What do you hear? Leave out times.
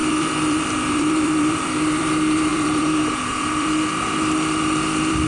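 Model chairlift's haul rope running over a tower's train of small 3D-printed plastic sheave rollers, making a steady whirring hum that holds the same pitch throughout.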